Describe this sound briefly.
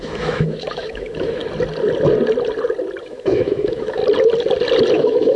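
Muffled underwater water noise picked up by a submerged camera.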